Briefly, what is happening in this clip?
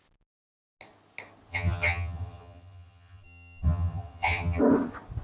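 Knife blade clicking and tapping against a ceramic plate while cutting through a biscuit cake: a few sharp, scattered clicks.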